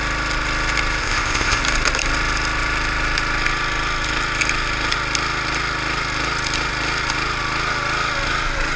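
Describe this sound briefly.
Small engine of a gas-powered hydraulic log splitter running steadily while the ram splits oak, with wood cracking and splintering.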